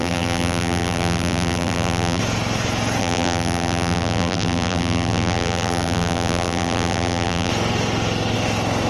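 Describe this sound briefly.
Ride-on bunker rake's small engine running steadily as it drives across a sand bunker, with an even, unbroken hum.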